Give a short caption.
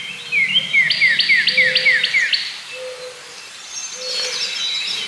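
A songbird singing in the woods.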